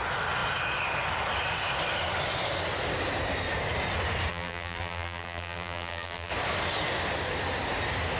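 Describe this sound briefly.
Two coupled Thalys PBA high-speed trainsets passing on an electrified line.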